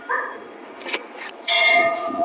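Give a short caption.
Hindu temple bells struck by hand.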